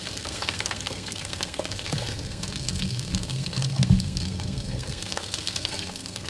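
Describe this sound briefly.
Garlic and sliced dried shiitake mushrooms sizzling and crackling in hot lard in a wok as they are stir-fried with a spatula.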